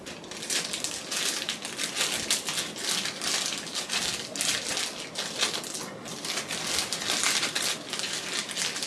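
Packaging wrapped around a phone tripod being crinkled and pulled off by hand, in irregular bursts of rustling and crackling.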